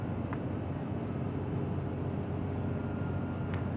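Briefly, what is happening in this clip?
Steady low rumble of city road traffic.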